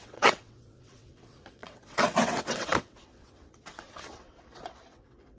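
Cardboard package being opened by hand: a sharp click about half a second in, then just under a second of ripping and rustling, with a few softer scrapes after.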